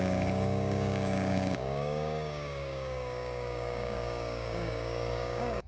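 Brush cutter's small engine running at cutting speed as it trims grass, a steady high buzz whose pitch sags and recovers about one and a half seconds in as the head bites into the grass. It stops suddenly near the end.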